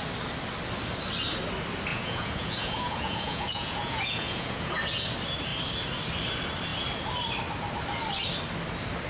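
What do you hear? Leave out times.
Several birds chirping and calling over steady background noise.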